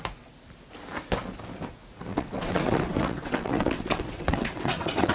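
Stiff nylon softbox fabric rustling, with scattered knocks and clicks as a bent support rod is worked into place. The rustling and clicking grow busier in the second half.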